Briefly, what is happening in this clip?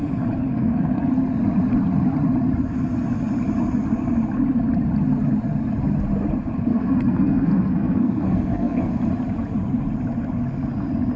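Steady, muffled underwater rumble of bathwater around a submerged ear, with a finger rubbing and pressing at the ear in the water.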